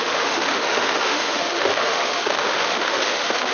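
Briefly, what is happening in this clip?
Row of pyrotechnic ground fountains (gerbs) spraying, a steady dense hiss that holds at one level throughout.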